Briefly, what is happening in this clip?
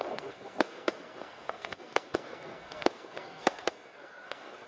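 Aerial fireworks shells bursting in an irregular series of about a dozen sharp bangs, some in quick pairs.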